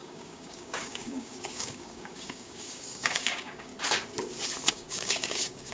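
Sheets of notebook paper rustling and crinkling in short, irregular bursts as they are handled, busiest in the second half.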